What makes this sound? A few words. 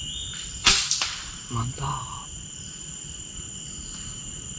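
air rifle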